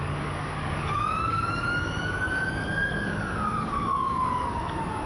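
Police siren wailing once, rising slowly in pitch and then falling for a longer stretch, over a steady rumble of vehicle engines.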